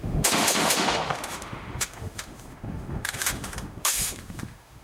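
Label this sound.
rifle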